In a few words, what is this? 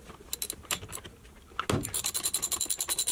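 ratchet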